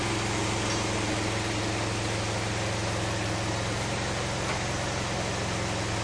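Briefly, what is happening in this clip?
Small gasoline–LPG combo engine running steadily at constant speed, driving a mini paddy huller.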